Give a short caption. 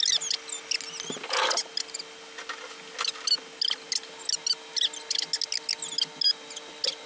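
Irregular small clicks and ticks in quick bursts.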